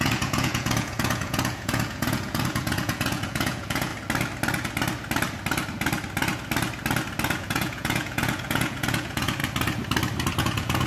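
Harley-Davidson Fatboy's 96 ci Twin Cam V-twin, fitted with Screamin Eagle SE204 stage 2 cams, idling through aftermarket chrome exhaust pipes with a rapid, even pulse. This is how the engine idles with the new stage 2 cams.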